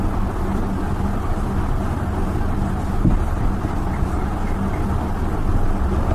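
Steady low background rumble with a few short, sharp clicks about three seconds in and again near the end; the last clicks are a computer mouse being right-clicked.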